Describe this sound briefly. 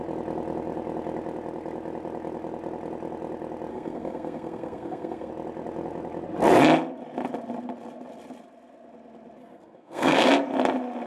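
Chevrolet Camaro 1LE's V8 starting with a loud flare through its quad exhaust tips.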